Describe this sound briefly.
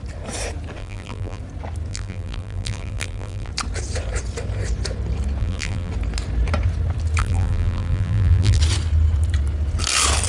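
Close-miked eating: chewing and crisp crunches.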